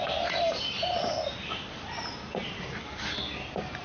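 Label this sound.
spatula scraping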